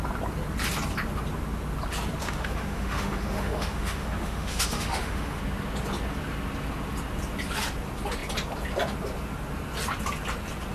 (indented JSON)
{
  "title": "Sandviken, Bergen, Norway - waterfront",
  "date": "2012-08-28 19:36:00",
  "description": "Water bubbling against the wooden pier, distance fog horn and jet plane, port sounds",
  "latitude": "60.41",
  "longitude": "5.32",
  "timezone": "Europe/Oslo"
}